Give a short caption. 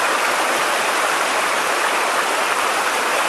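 Steady rush of flowing stream water, an even hiss with no distinct splashes or other events.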